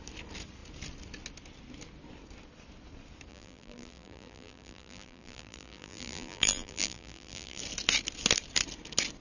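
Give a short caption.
A utility-knife blade scraping and slitting the plastic sheath of a twisted-pair cable against a wooden board.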